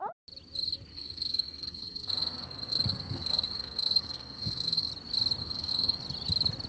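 Crickets chirping in a high, pulsing trill that swells about twice a second.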